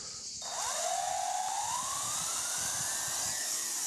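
WLToys V333 Cyclone II quadcopter's electric motors and propellers spinning up for takeoff: a whine starts about half a second in and rises in pitch for about three seconds before levelling off, over a steady propeller hiss.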